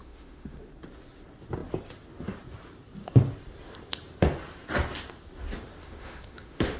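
Footsteps on a hardwood floor: a run of uneven thuds that begins about one and a half seconds in.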